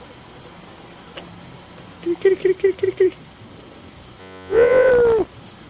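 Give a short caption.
A cat yowling.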